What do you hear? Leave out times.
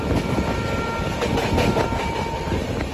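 Indian Railways passenger train running at speed, heard from an open coach door: the wheels clatter over rail joints in a steady rush.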